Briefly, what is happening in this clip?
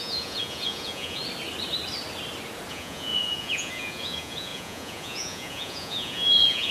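Birds chirping and calling in short, scattered calls over a faint steady outdoor background hiss.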